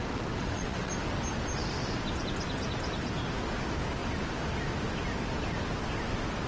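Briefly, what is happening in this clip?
Steady rush of creek water pouring over a dam.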